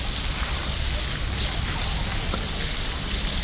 yokohama, fountain at stadium
A water fountain close to the baseball stadium. The sound of the water spraying unregular in the early morning wind and then a bigger crowd of school pupils passing by two by two.
international city scapes - social ambiences and topographic field recordings